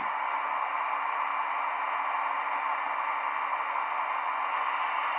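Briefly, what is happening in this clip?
Sound decoder in an H0 model of a DB class 218 diesel locomotive playing the locomotive's diesel running sound through its small speaker.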